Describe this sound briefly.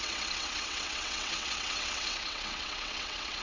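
Freshly overhauled diesel engine of an Eicher Pro 6025T tipper truck running steadily at idle after its rebuild, with a constant level and no revving.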